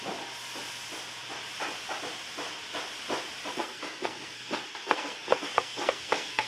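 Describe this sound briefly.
Bootmaker's hand tools working a leather insole on the last: pincers pulling lasting tacks and a broad knife scraping the tacked insole. They make irregular clicks and scrapes throughout.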